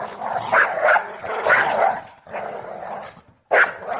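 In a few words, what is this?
dog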